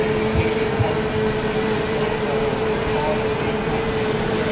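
Electric propellers of a small orange tail-sitter VTOL drone in the air, a steady hum that holds one pitch. Two soft low thumps come about half a second and a second in.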